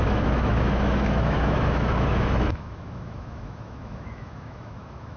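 Steady low engine drone over a wash of noise, cutting off suddenly about two and a half seconds in. After that, quiet outdoor background with one faint short chirp.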